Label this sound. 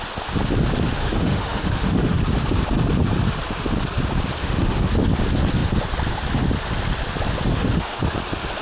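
stream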